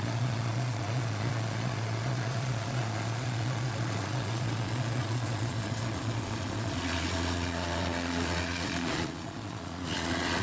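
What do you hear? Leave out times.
Carlton tracked stump grinder's engine running at a steady pitch.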